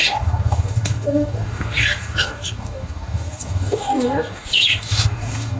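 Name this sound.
pigeon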